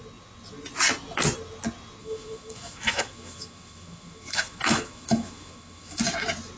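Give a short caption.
Tarot cards being handled.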